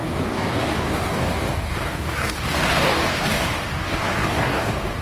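Small waves washing in at the water's edge, the wash swelling and falling back, loudest about two and a half seconds in and again near the end, with wind rumbling on the microphone.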